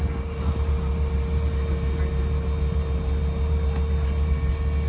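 A vehicle engine idling with a steady low rumble, over which a steady thin whine holds one pitch.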